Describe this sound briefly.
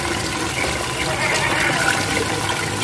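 Water rushing and swirling steadily down a whirlpool vortex.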